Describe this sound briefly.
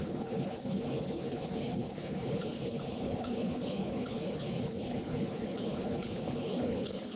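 Metal spatula scraping and knocking against a wok during stir-frying, over the steady rush of a commercial gas wok burner.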